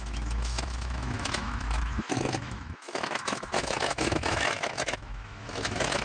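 Vinyl siding panels being handled and worked back into place: the plastic scrapes, rattles and clicks in a string of short sharp snaps.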